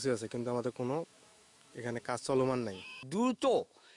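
A man speaking in Bengali, in two stretches of talk with a short pause between them.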